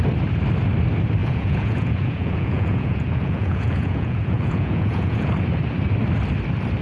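Wind buffeting the phone's microphone in a steady low rumble, over small sea waves washing into shallow water along a shore.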